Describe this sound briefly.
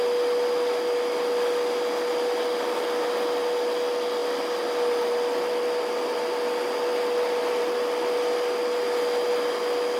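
Truck cab noise at highway speed: a steady whine over an even hiss of road and wind.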